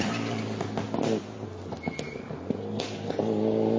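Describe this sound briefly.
Rally cars driven flat out on a gravel special stage. Each engine revs hard and climbs through quick gear changes as the car passes, with tyres on loose gravel.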